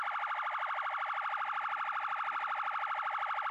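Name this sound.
police siren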